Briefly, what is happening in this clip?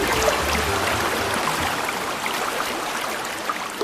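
Riverside ambience: a steady hiss of moving water and air that slowly fades out.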